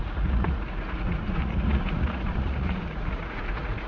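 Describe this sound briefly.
Bicycle tyres rolling over a rough path, a steady crackling hiss with scattered small ticks, with wind noise on the microphone.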